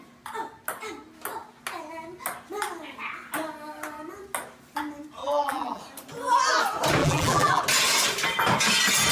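Table-tennis rally on a dining table: quick clicks of the ball on the table and paddles, about three a second, with voices over it. For the last three seconds there is loud shouting and shrieking that cuts off suddenly at the end.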